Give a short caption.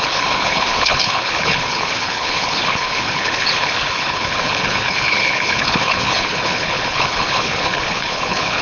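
Electric bicycle ridden along a street at about 26 km/h.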